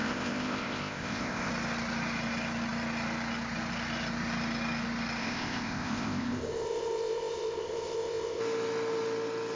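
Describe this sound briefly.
Powermate PWB163150E walk-behind leaf blower's 163cc four-stroke engine on its first start.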